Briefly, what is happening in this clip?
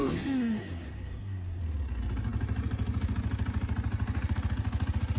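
2022 KTM RC 390's single-cylinder engine starting after a brief crank and settling into idle.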